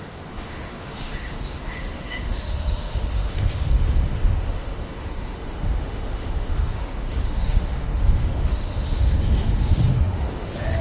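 Small birds chirping and twittering throughout, with quick runs of repeated notes about two seconds in and again near the end, over a low, uneven outdoor rumble.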